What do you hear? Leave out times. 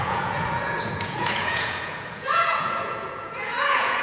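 Live game sound of a basketball game in a gymnasium: players, coaches and spectators shouting and calling out almost without pause, with the basketball bouncing on the hardwood court as it is dribbled.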